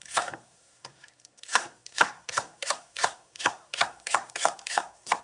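Kitchen knife slicing a green onion (daepa) into thin rounds on a wooden cutting board. A single cut comes first, then a steady run of knife strokes against the board, about three a second.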